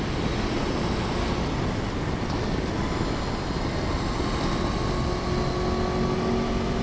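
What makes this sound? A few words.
motorcycle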